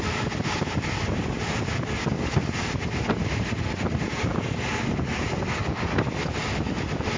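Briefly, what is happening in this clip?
Steady running noise and wind rush of a moving vehicle heard through an open window, with wind buffeting the microphone and small irregular knocks throughout.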